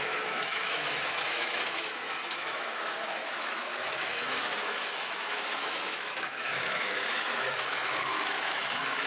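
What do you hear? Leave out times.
Home-built On30 model tram running along the layout's track, its small electric motor whirring and its wheels rattling on the rails, growing louder and softer several times as it moves nearer and farther.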